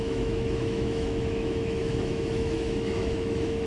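Interior hum of an SMRT C751B metro train carriage: a low, even rumble with one steady mid-pitched tone held without change in pitch.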